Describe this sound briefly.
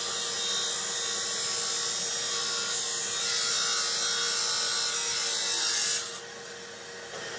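Abrasive cut-off wheel of a clubmaker's shaft-cutting machine running and grinding through a steel golf club shaft: a steady grinding hiss over a steady motor hum.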